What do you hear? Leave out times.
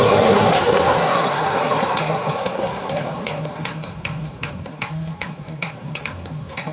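Vertical milling machine spindle running as a centre drill spots a hole in a square metal bar.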